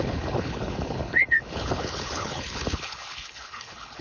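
Several dogs splashing as they run through shallow water, with wind buffeting the microphone. A short high chirp comes about one and a half seconds in, and the splashing dies down near the end.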